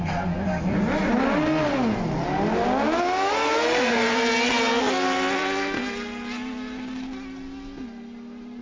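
Two inline-four superbike engines, a Honda CBR1000RR and a Suzuki Hayabusa, launching in a drag race. They are held at high revs on the line, then the revs drop and climb hard through several quick upshifts. The sound fades as the bikes pull away down the strip.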